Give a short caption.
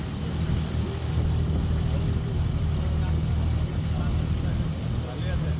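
Boat engine running steadily under way, a low even drone, with the wash of water around the hull.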